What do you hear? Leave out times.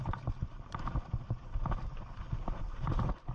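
Mountain bike riding fast down a dirt singletrack: tyres rolling over dirt and the bike rattling and knocking over bumps, with a steady rushing noise underneath.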